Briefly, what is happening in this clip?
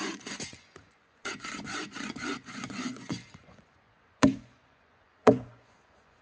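Firewood being cut with a hand saw: quick, even back-and-forth strokes in several runs with short pauses between them.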